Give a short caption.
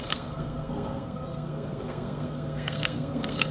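Camera shutter clicks.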